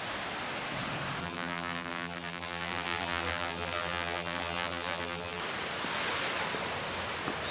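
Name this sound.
surf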